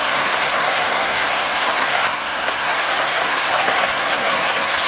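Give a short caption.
A dense shoal of catfish thrashing and splashing at the surface in a feeding frenzy, a steady rushing patter like heavy rain on water.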